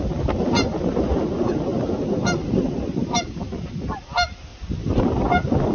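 Canada goose honking: about six short honks at irregular intervals of roughly a second, over a steady rushing background noise.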